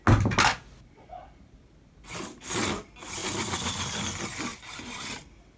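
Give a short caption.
Six-wheel-drive antweight combat robot driving in short stop-start bursts, its wheels and plastic chassis scraping and rattling on a wooden tabletop.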